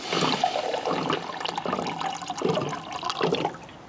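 Water sloshing and splashing inside a water bottle as it is picked up and handled, in uneven spurts that die away near the end.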